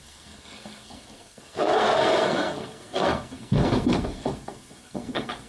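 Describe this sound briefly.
Handling sounds.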